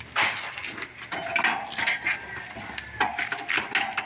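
Several sharp metallic clanks and knocks of a steel bar and hand tools against a concrete mixer's wheel hub while its bearing is being worked loose.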